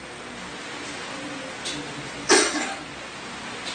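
A man coughs once, short and sharp, about halfway through.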